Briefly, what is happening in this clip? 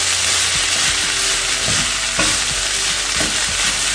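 Cooked rice sizzling as it fries in a non-stick sauté pan. A wooden spatula stirs and turns it, with a few short knocks and scrapes against the pan.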